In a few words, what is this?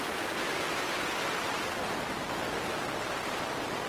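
wind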